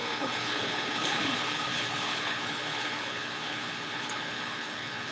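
Handheld electric beard trimmer running with a steady buzz as it is pressed against a man's cheek, cutting through a thick beard.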